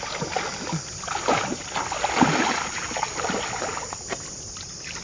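Water splashing and sloshing in irregular strokes.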